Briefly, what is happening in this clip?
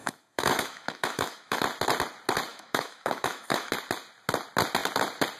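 A pack of Cutting Edge lady finger firecrackers going off.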